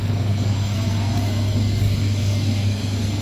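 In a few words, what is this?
wardrobe door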